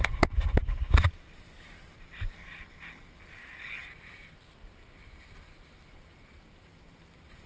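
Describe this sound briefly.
Muffled knocks and rumble picked up by a helmet-mounted GoPro Hero HD.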